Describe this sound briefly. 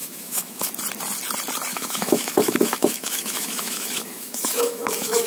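A wooden stick stirring a runny slurry of cerium oxide powder and water in a small plastic cup.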